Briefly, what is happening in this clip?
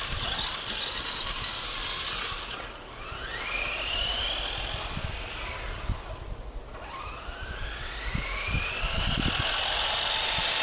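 Brushless electric motor of a Traxxas Stampede 4x4 RC truck whining under throttle.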